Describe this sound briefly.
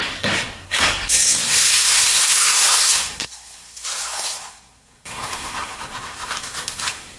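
Glued black leather being rubbed, pressed and scraped by hand along a sword scabbard, in a run of irregular rubbing and scraping sounds.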